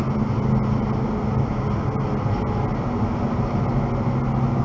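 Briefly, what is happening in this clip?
Car cruising at highway speed, heard from inside the cabin: a steady engine drone with even tyre and road noise.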